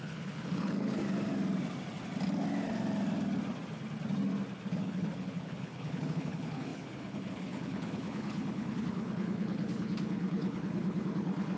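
Cruiser motorcycle engine riding slowly at low revs, with three short throttle surges about a half, two and four seconds in, then running steadily and growing slowly louder as it comes close.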